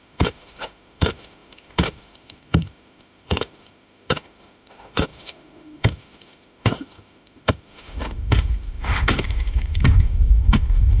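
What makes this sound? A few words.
chopping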